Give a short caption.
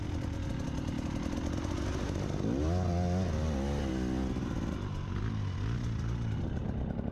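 Enduro motorcycle engine running under way, its revs rising and falling with the throttle.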